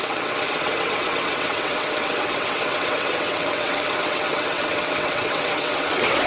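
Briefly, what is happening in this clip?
Renault Clio 3 petrol engine idling on LPG through a newly replaced intermediate exhaust pipe, running steadily with no misfire and no exhaust leak.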